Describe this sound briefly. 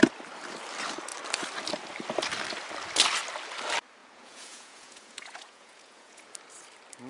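Rushing river water with sharp knocks and rustling from handling on a pebble bank.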